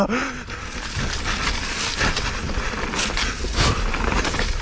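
Wind buffeting the helmet-mounted microphone, with the clatter and rattle of a mountain bike's tyres and frame over rocks and gravel on a fast descent.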